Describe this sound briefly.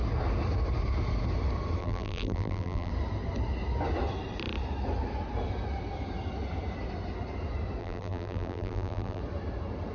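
Keihin-Tohoku Line E233-series electric commuter train heard from the driver's cab, running with a steady low rumble and a motor whine that slowly falls in pitch as it brakes into a station.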